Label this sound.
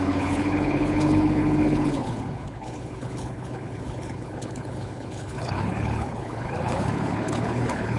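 engine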